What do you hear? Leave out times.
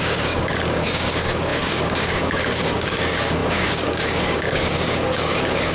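Aerosol can of SEM Trim Black paint hissing as it is sprayed in quick passes.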